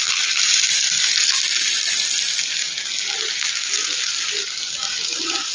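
Leafy-green fritters (bora) frying in hot oil in a kadai: a steady sizzle with fine crackles, slowly getting a little quieter.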